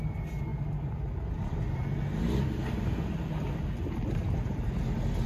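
Heavy truck's diesel engine running with tyre and road noise, heard from inside the cab while driving: a steady low rumble.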